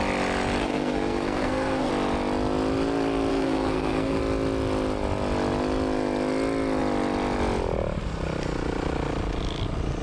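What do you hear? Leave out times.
Snow bike engine running under load while riding.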